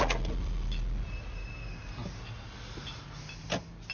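A car engine, with a heavy low rumble in the first second settling into a steady low hum. There is a short sharp knock just after the start and another shortly before the end.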